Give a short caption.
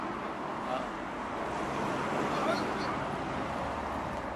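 Steady road traffic noise from a city street, with a few brief faint squeaks.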